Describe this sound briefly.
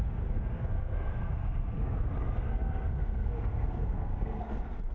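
Strong wind buffeting the microphone on the open deck of a moving ferry: a loud, steady low rumble.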